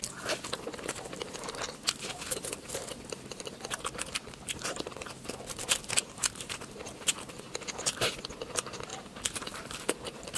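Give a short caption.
Close-miked ASMR eating of spicy meat: chewing.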